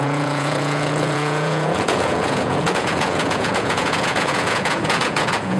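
Tuned turbocharged car engine revved up and held, then a rapid string of sharp pops and bangs from the exhaust, about five or six a second, as the antilag system fires, followed by the revs swinging again near the end.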